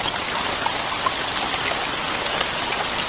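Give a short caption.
Steady heavy rain: a dense, even hiss with many separate drops ticking through it.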